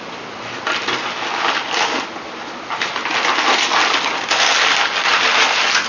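Crumpled packing paper and plastic rustling and crinkling as a cardboard shipping box is unpacked by hand, getting louder about halfway through.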